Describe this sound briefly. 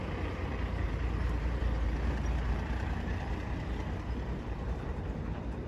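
International truck's Cummins N14 straight-six diesel engine pulling a load of sand.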